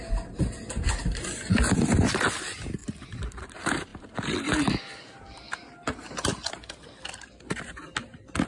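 Irregular crinkling, scraping and knocking of things being handled close to the microphone, loudest about one and a half seconds in, with scattered sharp clicks after.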